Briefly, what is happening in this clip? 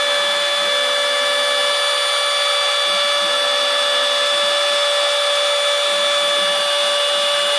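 Router spindle of a homebuilt CNC mill running with a steady high whine as it cuts florist foam.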